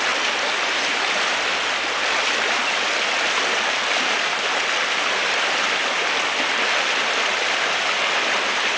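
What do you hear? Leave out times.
A creek in flood, its fast water rushing steadily with an even, unbroken hiss.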